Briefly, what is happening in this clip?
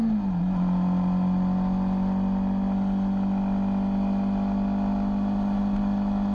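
Sport motorcycle engine running at road speed.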